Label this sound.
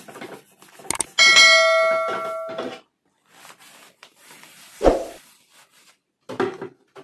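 cat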